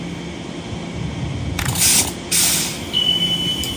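Elizabeth line Class 345 electric train standing at the platform with a steady hum, giving two loud hisses of released air about two seconds in as it readies to pull away. A thin high steady tone follows for about a second near the end.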